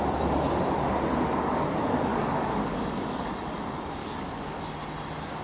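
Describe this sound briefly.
Small steam tank locomotive moving slowly along the track, steam hissing over a low rumble.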